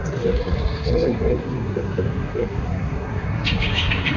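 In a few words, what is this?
pigeon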